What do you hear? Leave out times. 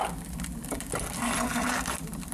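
Irregular clinks, knocks and scraping of tools and cookware at a wood-fired Russian stove as bread is tended at the oven mouth.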